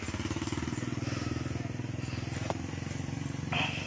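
An engine running steadily at a low, even pitch, with a fine regular pulse. A short higher sound briefly joins it near the end.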